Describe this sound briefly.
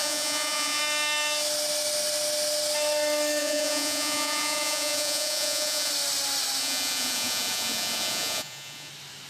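CNC router spindle running with a steady whine while the bit carves wood.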